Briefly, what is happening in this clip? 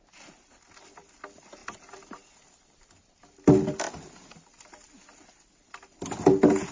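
Old nailed wooden timbers creaking and scraping as they are pried loose and shifted, with three loud creaking bursts.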